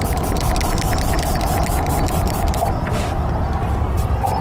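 Watercolour brush rubbing on paper in quick, light strokes, over a faint steady outdoor background hum. Two brief faint tones sound about three seconds in and near the end.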